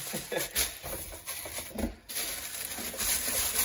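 Zip-top plastic bags full of loose LEGO pieces rustling and crinkling as they are handled and set down on a table, with scattered small clicks.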